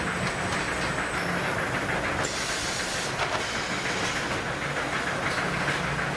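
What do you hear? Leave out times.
Automated sack-stacking machinery running: a steady mechanical rattle and hum with hiss and a few scattered clicks.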